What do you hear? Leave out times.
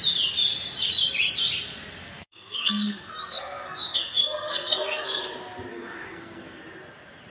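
Birds chirping.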